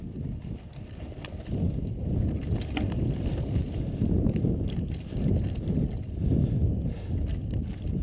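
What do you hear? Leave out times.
Mountain bike riding along a dirt singletrack: tyres rumbling over the trail and wind buffeting the helmet camera's microphone in uneven surges, with a few sharp clicks and rattles from the bike.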